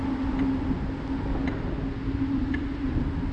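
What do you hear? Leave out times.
Wind buffeting a GoPro action camera's microphone while riding a bicycle along a paved path, over a low rumble of the moving bike.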